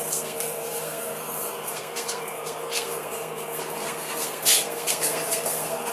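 Backpack sprayer misting disinfectant: a steady hum under the hiss of the spray, with a short louder hiss about four and a half seconds in.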